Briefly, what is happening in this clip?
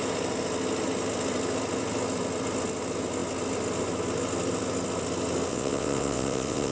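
Diesel engine of a rubber-tyred road roller running as the roller rolls over gravel, with a steady high whine.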